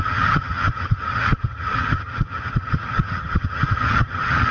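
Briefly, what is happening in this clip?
Wind buffeting an action camera's microphone during a fast downhill ski run, a fluttering low rumble with irregular thuds. Over it is the steady scraping hiss of edges sliding over groomed snow.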